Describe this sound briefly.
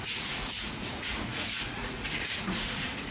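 Pencil scratching on a painted plaster wall in a run of short, irregular strokes, marking lines along a spirit level.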